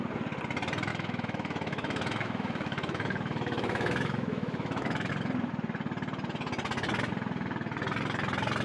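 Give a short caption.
A small boat's motor running steadily while the boat is under way, with a continuous close engine note.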